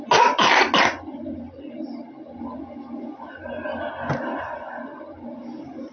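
Three quick coughs in a row, about half a second in.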